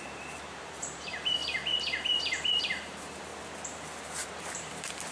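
A songbird singing a short two-part phrase, a falling note and a level one, repeated about five times in quick succession over a quiet outdoor background. A few faint high ticks follow near the end.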